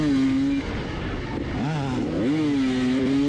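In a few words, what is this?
motorcycle engine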